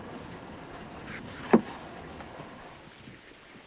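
A large kitchen knife cutting through a bell pepper and striking a wooden cutting board, one sharp knock a little under two seconds in.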